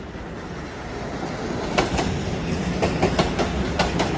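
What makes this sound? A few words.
train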